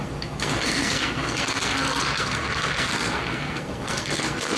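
Diecast toy Thomas engine pushed by hand, its wheels rolling along plastic Take-n-Play toy track, with a short break near the end.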